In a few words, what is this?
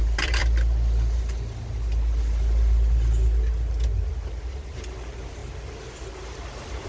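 boat motor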